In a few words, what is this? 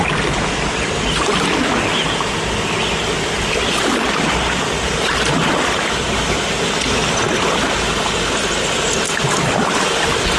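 kayak paddle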